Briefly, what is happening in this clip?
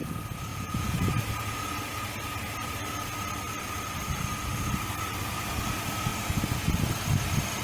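Chevrolet S10 pickup's 4.3-litre V6 idling, with a steady high whine over the engine hum.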